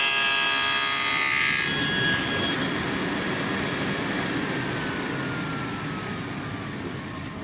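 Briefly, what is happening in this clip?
SawStop table saw with a dado head stack running while finger joints are cut through boards held upright in a jig.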